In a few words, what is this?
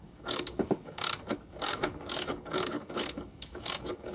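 ratchet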